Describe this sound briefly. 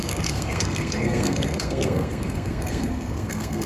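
Cat chewing and tearing at a piece of raw fish.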